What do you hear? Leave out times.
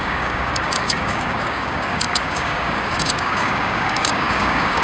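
Steady low background rumble with scattered small clicks and scrapes of a knife blade trimming a notch in a pine slat.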